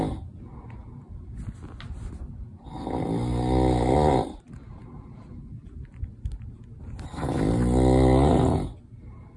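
Loud, drawn-out pitched snores, one about every four seconds, each swelling over a second or more before breaking off. The snoring sounds like a demon.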